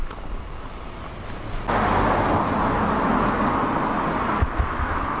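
Steady city street traffic noise that starts abruptly about one and a half seconds in, over a low rumble of wind on the microphone.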